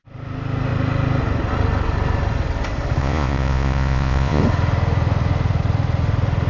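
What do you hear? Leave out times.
Motorcycle riding along.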